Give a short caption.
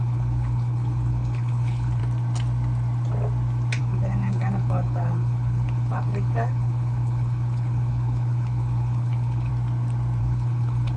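Cubed Yukon potatoes frying in butter and olive oil in a nonstick skillet: a steady sizzle over a constant low hum, with a few sharp clicks.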